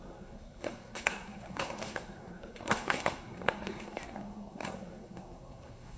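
Kittens batting the plastic balls around the tiers of a Tower of Tracks cat toy: irregular light clicks and knocks of ball and paw on the plastic track, busiest from about a half to three seconds in.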